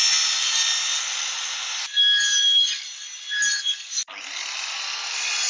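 Corded circular saw cutting across the supports of a plastic pallet. It stops about two seconds in, then is started again, spinning up about four seconds in for another cut.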